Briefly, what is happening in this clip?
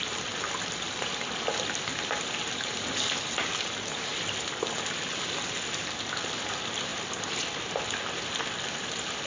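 Chicken pieces frying in plenty of hot oil in an open karahi, being browned golden: a steady sizzle with scattered sharp pops.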